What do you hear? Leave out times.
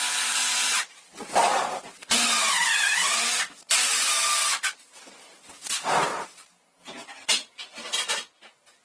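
Dishwasher reassembly handling noise: scattered clicks, knocks and rubbing as the sheet-metal side panel is handled and fitted.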